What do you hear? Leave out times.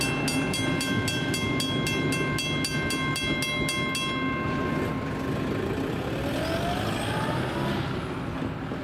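Western Cullen Hayes mechanical level-crossing bell ringing with rapid, even strokes over the rumble of a passing Xplorer diesel railcar train.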